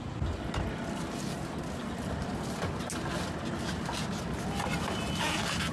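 Food being handled on a steel counter: a few sharp clicks and taps, the loudest about two and a half seconds in, then a short rustle of wrapping near the end, over a steady traffic hum.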